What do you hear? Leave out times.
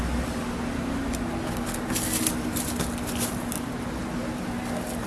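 Cats playing on a concrete floor.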